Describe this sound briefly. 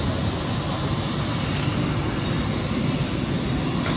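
Boeing 787-8 jet engines running at taxi power as the airliner rolls onto the runway: a steady, even rumble.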